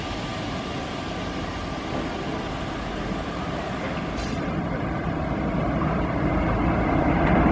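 Electric-locomotive-hauled passenger train approaching along the track, its running rumble growing steadily louder as it nears.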